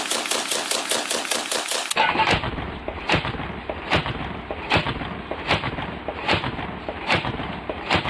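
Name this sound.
shotgun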